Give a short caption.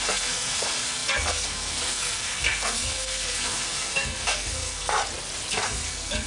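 Boiled mutton pieces sizzling in hot oil in a pan while a plastic spatula stirs in freshly added chilli, turmeric and ginger-garlic paste.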